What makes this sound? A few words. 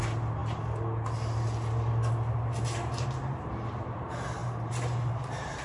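exercise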